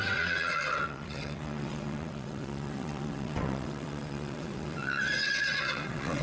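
A horse whinnying twice, each call about a second long and about five seconds apart, with a single sharp knock between them over a steady low hum.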